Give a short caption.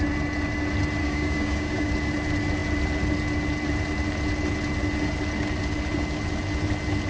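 Ride noise inside the cabin of a Better.bike PEBL pedal-electric vehicle on a wet road: a steady low rumble with a constant whine.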